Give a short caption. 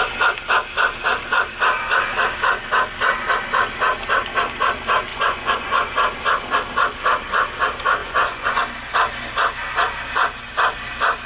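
Steam locomotive chuffing.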